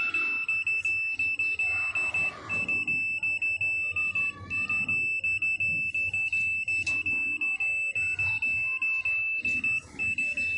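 SM999 satellite finder meter beeping a steady high-pitched tone, chopped into quick pulses with a few short breaks. This is its signal-lock alert, sounding because the meter has locked onto the satellite signal.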